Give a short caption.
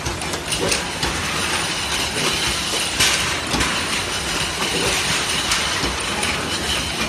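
Automatic paint-can filling line running: a steady mechanical din with frequent irregular clicks and clanks of tin cans knocking together on the conveyor and rotary table.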